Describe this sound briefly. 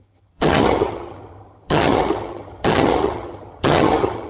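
12-gauge semi-automatic tactical shotgun firing double-aught buckshot.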